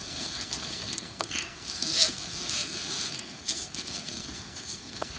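Zipper on a soft-sided fabric pet carrier being drawn open, faint, with fabric rustling and a few light clicks.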